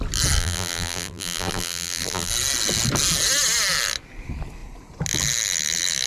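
Fishing reel spool spinning and paying out line fast as a released grouper is sent back down on a descending device to relieve barotrauma, in two long runs with about a second's pause in the middle.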